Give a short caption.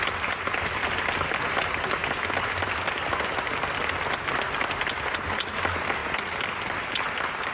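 Audience applauding.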